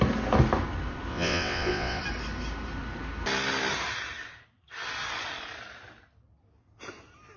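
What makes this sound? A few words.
breathing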